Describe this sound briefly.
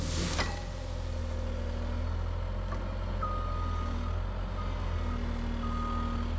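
Diesel engines running steadily while a Cat 303.5 mini excavator with a root rake drops a load of brush into a dump truck bed.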